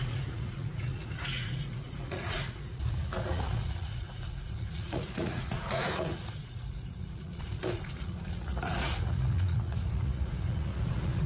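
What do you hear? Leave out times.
A steel ladle stirring and scraping in an aluminium pot of boiling soup, with a few sharp clinks against the pot's side, over a low steady hum.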